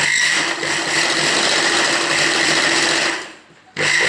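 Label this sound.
sewing machine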